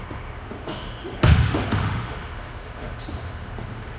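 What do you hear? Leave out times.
Volleyball spikes in a large echoing gym.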